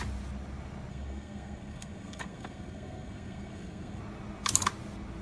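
Relays on a 12 V RC receiver board clicking as the transmitter's sticks are worked: a quick cluster of clicks just after the start and another near the end, with a few fainter single clicks between, over a steady low hum.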